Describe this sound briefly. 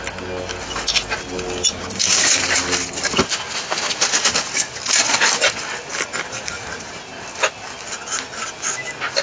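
Scattered sharp metallic clinks and rustles of tongs and crumpled aluminum scrap being fed into a crucible in a propane furnace.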